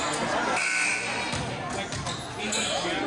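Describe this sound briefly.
Indistinct spectator chatter echoing in a school gymnasium.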